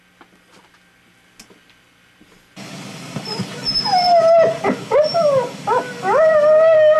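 Canine howling: several overlapping howls that swoop up and level off, with one long held howl, starting suddenly about two and a half seconds in after near silence broken by a few faint clicks.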